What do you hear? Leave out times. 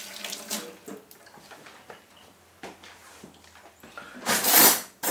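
Kitchen tap running water into a sink.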